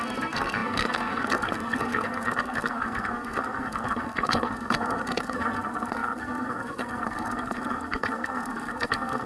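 Mountain bike riding over a bumpy dirt track, heard through a handlebar-mounted camera: a steady rumble of tyres and wind, with scattered sharp knocks and rattles as the bars jolt over bumps.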